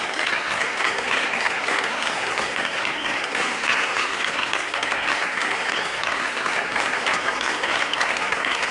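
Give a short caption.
Audience applauding: dense, steady clapping that goes on throughout.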